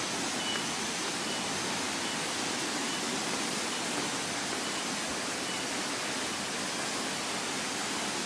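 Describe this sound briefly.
Steady rushing of a waterfall.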